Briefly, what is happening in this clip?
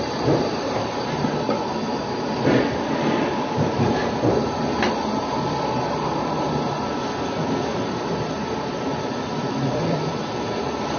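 Steady machinery hum and hiss of pump-room equipment running.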